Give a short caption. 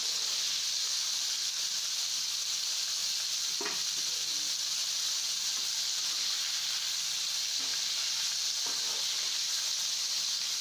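Flour-coated mandeli (golden anchovy) deep-frying in hot oil, a steady sizzle, with a few soft taps of a slotted spoon as the fish are moved in the oil.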